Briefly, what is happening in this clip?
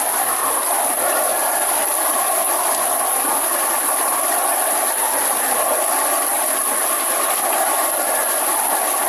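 Steady rain falling over vegetation, an even hiss that never lets up, with a constant high-pitched whine above it.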